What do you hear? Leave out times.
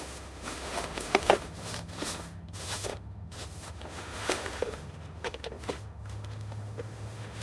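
Rustling and crinkling of an inflatable decoration's thin nylon fabric and plastic packaging being unfolded and handled, with a few sharp knocks.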